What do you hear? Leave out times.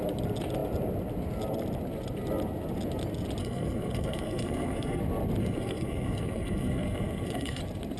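Mountain bike riding over a rough dirt forest trail, heard close up from the bike: a steady rumble of tyres on dirt with the frame and drivetrain rattling.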